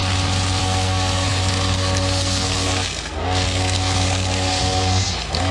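Backpack brush cutter with a flexible drive shaft, running at high speed while it cuts. Its engine speed sags briefly and climbs back about three seconds in, and again near the end.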